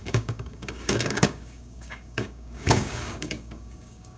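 Handling noises as things are moved about: a scatter of clicks, knocks and rustles from plastic containers, with a louder clunk about three seconds in.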